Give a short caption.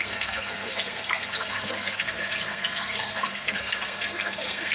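Water pouring steadily from an inlet pipe into a small tarpaulin fish pond, a continuous splashing on the surface, with a faint steady hum underneath.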